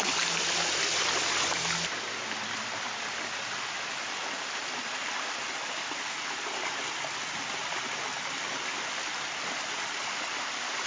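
Water of a small waterfall splashing and running over rock ledges, a steady rushing hiss. About two seconds in it drops abruptly to a quieter, even rush.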